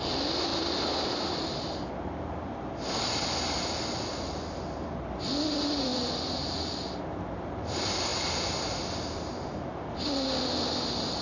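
A man breathing slowly in and out through his right nostril during nadi shuddhi breathing practice, his left nostril held shut with a finger. Five hissing breaths, each about two seconds long, with short pauses between.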